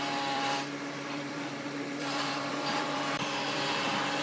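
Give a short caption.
Compressed-air spray gun hissing on and off as clear finish is sprayed onto a wooden tabletop, over a steady machine hum.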